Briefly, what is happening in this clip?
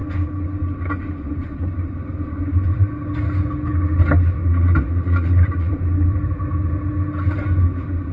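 Steady drone of a crab-fishing vessel's engine and deck machinery.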